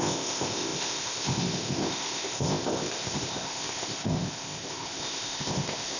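Automatic vial labeling machine running: a steady hiss with irregular low clattering, roughly every half second to a second, as the conveyor carries vials past the label head.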